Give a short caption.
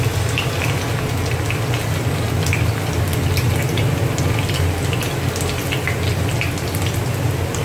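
Tofu cubes frying in shallow oil in a nonstick pan: steady sizzling with scattered pops and crackles, and a few sharper knocks as wooden spatulas turn the pieces. A steady low hum runs underneath.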